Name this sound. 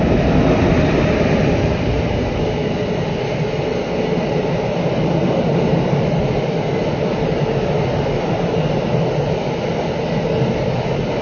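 freight train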